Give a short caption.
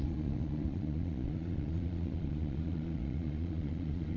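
Jet airliner cabin noise heard from a window seat: a steady low rumble of the engines and rushing air, even and unbroken, with the plane on descent.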